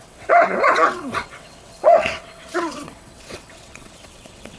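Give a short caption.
German Shepherd barking in short bursts.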